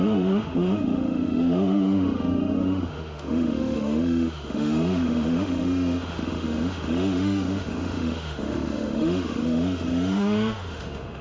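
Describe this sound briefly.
2018 KTM 150 XC-W two-stroke single-cylinder dirt bike engine under riding load, revving up and down over and over as the throttle is worked on and off, with short drops between the bursts.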